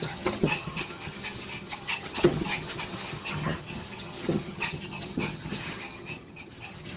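A small dog tussling with a cat: scuffling and the dog's short breathy noises and brief cries, in irregular bursts that ease off about six seconds in.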